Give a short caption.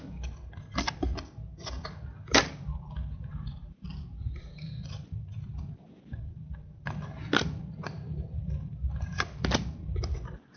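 Football trading cards being flipped and slid against one another in the hands, with irregular crisp snaps and rustles over a low steady hum.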